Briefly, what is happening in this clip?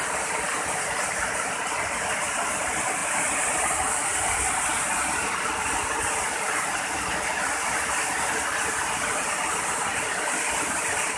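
Waterfall cascading down a rocky face: a steady, unbroken rush of water.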